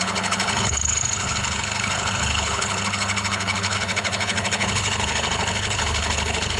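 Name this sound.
milling machine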